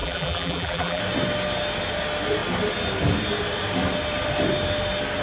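Steady room noise: an even hiss with a faint constant tone through it, and a few faint soft taps.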